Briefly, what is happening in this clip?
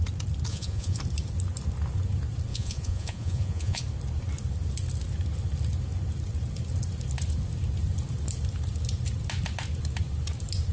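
Paper and scrapbooking materials being handled in journal crafting: scattered small clicks, taps and rustles at an irregular pace, over a steady low hum.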